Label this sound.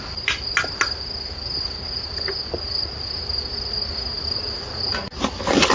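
trowel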